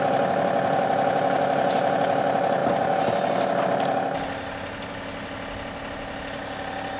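John Deere tractor's diesel engine running steadily, with one sharp click about two and a half seconds in; the engine sound drops noticeably just under four and a half seconds in and carries on quieter.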